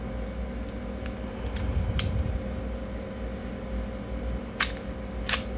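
Sharp mechanical clicks from an airsoft Colt 1911 pistol being handled as its takedown catch is pressed to free the upper slide, which can stick. About seven separate clicks, the two loudest a little before the end.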